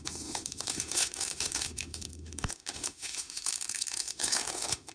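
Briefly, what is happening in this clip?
A trading-card pack's wrapper being torn open and crinkled by hand.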